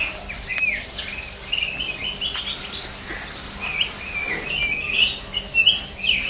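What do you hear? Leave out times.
Caged yellow songbird singing a steady run of quick, high chirps and short trills.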